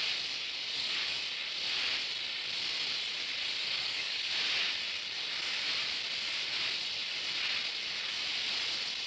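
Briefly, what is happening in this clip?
Oxy-acetylene welding torch flame hissing steadily, with irregular crackles from the molten steel puddle and sparks as the weld is run.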